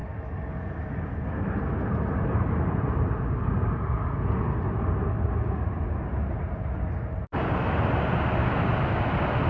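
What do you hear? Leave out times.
Jet airliner engines during landing.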